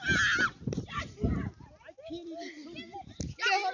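Children's voices, shouting and chattering too unclearly for words, with loud calls at the start and again near the end.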